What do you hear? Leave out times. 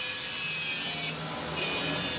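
Electric angle grinder cutting into a steel exhaust pipe, its whine and grinding noise running in several stretches as the disc bites in and lets off.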